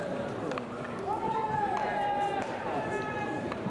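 Baseball players shouting long drawn-out calls during infield fielding practice, one call held for over a second from about a second in. A few sharp cracks of bat and ball break through the shouting.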